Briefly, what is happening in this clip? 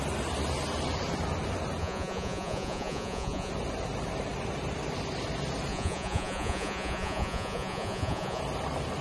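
Floodwater rushing over a road, a steady loud noise of running water.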